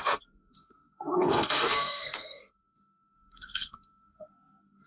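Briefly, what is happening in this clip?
Close-miked eating of spicy noodle soup.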